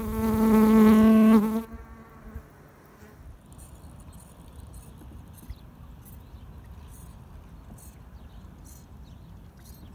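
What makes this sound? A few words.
insect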